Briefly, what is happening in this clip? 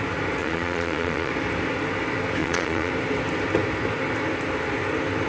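Wooden spatula scraping and scooping thick, sticky halwa in a pan, with a few light taps against the pan, over a steady background hum.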